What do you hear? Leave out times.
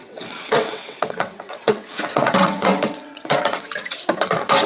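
Tap water running into a stainless steel kitchen sink while hairbrushes are rinsed and scrubbed under it. Irregular knocks and clatter come through as the plastic brushes are handled against the sink.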